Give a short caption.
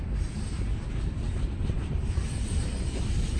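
Freight train of tank cars rolling past at speed: a steady low rumble of steel wheels on the rails with some clatter, and wind buffeting the microphone.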